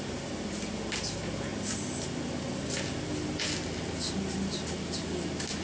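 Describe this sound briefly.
A deck of tarot cards being shuffled by hand, with a few short, crisp card flicks and slaps, over a lawn mower engine running steadily underneath.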